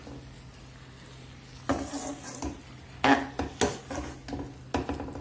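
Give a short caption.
Vegetables and ground coconut paste sizzle gently in a kadai as they are sautéed to cook off the raw coconut taste.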